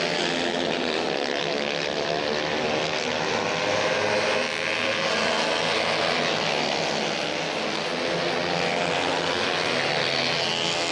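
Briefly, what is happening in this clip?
Several racing motorcycle engines running at high revs through a corner, their overlapping pitches rising and falling as the bikes accelerate and pass.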